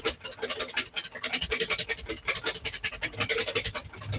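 Wire whisk beating fast against a metal bowl, a quick even run of scraping clinks, as oil is drizzled into egg yolks to emulsify them.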